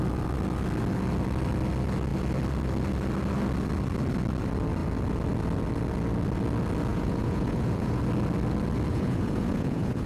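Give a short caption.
Suzuki SV650's V-twin engine running steadily at highway cruising speed, its pitch drifting slightly up and down, over a constant rush of wind and road noise.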